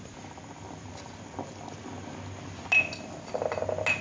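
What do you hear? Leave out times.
A spoon clinking against metal cookware while salt is added to the pot.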